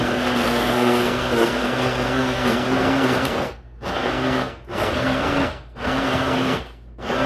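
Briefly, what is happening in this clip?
Countertop blender chopping green chilies, garlic and oil.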